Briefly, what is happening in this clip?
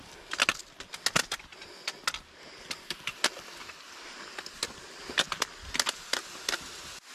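A hiker's steps over granite rock, with sharp irregular clicks and scrapes of boots on the stone.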